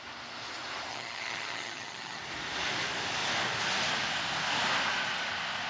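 Airbus A350-941 jet airliner's Rolls-Royce Trent XWB turbofans during the rollout just after touchdown: a steady rushing jet roar with a faint whine, swelling about two and a half seconds in and loudest about four and a half seconds in as the aircraft passes.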